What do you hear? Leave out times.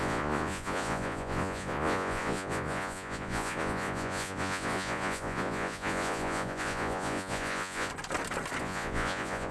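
Heavy hail pelting the roof and shattered windshield of a Fiat van, heard from inside the cabin as a dense, unbroken clatter of countless small strikes.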